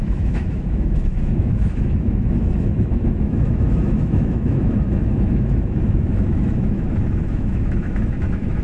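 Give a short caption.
Cabin noise of an Airbus A320-family jet landing: a steady engine and airflow rush.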